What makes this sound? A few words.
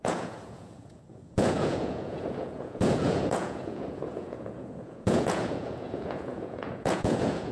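fireworks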